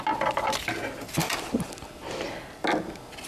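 Fabric being handled and trimmed with scissors: soft rustling and a few light snips, the clearest about a second in and again near two and a half seconds in.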